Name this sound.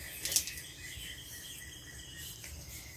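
puppy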